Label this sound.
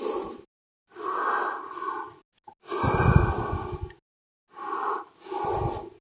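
breathing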